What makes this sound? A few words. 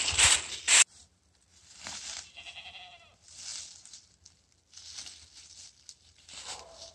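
footsteps, goat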